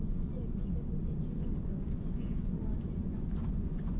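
Steady low rumble inside the cabin of an Airbus A330-900neo airliner taxiing slowly after landing, with faint passenger chatter in the background.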